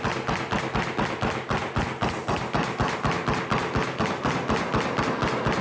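Pneumatic crown stapler firing in quick succession, about five shots a second, each a sharp clack as it drives 1¼-inch crown staples through quarter-inch plywood underlayment along a seam into the subfloor.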